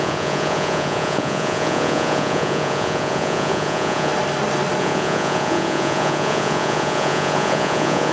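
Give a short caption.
Steady cabin noise inside a Boeing 787-10 rolling out on the runway after touchdown: an even rush of air and engine noise with a few faint steady hums.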